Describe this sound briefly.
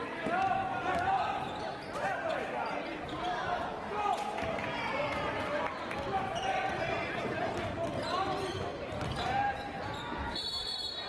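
Basketball being dribbled on a hardwood gym floor during live play, with the shouts and chatter of players and spectators running throughout, echoing in the large gymnasium.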